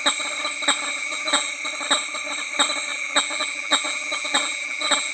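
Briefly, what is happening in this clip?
Male hammer-headed fruit bats giving honking display calls.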